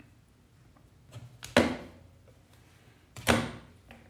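Hand tools and a power adapter's cable handled on a desk: two sharp clicks about a second and a half apart, the first likely side cutters snipping through the adapter's low-voltage cable.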